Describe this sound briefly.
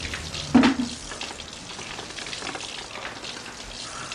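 Thick fake blood dripping and spattering off the soaked men, a dense crackle of many small drops.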